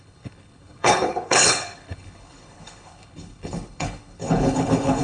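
A spoon knocks loudly twice against the dish as grated Parmesan is scraped into a pan of oat risotto, followed by a few lighter clinks. Near the end comes a longer spell of the spoon stirring and scraping in the pan as the cheese is worked into the risotto.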